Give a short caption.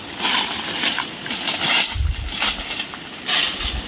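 Footsteps crunching and rustling through dry fallen leaves, a string of irregular crunches, over a steady high-pitched insect drone.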